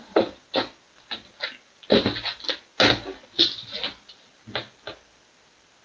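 A run of short knocks and scrapes from a cardboard trading-card box being handled, about a dozen in all, the loudest about three seconds in. They stop a little past five seconds in.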